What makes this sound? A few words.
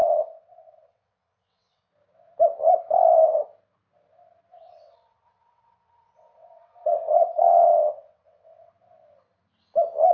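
dove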